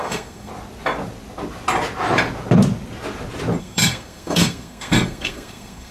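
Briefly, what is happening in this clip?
Wooden countertop boards and metal bar clamps being handled, giving a string of separate knocks, clicks and creaks.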